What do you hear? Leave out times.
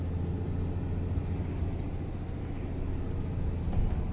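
Vehicle engine and road noise heard from inside the cab while driving, a steady low drone.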